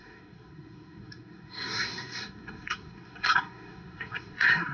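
A person chewing a mouthful of soya chunks curry, with scattered short clicks and smacks; the sharpest click comes about four and a half seconds in.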